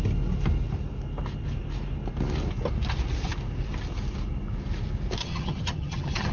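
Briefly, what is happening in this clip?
Honda minivan idling, heard from inside the cabin as a steady low hum. A few short clicks and knocks from the phone being handled.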